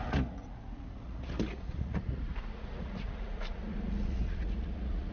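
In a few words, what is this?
car door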